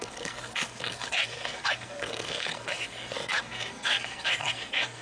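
A French bulldog playing on a rope toy hung from a tree, making a string of short, irregular dog noises and scuffles as it grabs, hangs and drops.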